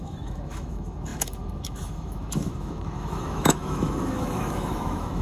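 A swab rubbing and scrubbing over a mobile phone's circuit board: a soft rasping that thickens from about three and a half seconds in. There are a few sharp clicks of handling before it, over a steady low background rumble.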